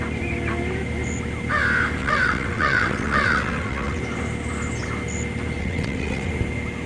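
A bird calls four times in quick succession, the notes about half a second apart.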